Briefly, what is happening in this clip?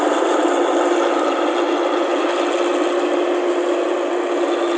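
Tracked rice combine harvester cutting paddy, its engine and threshing machinery running steadily under load with a constant hum.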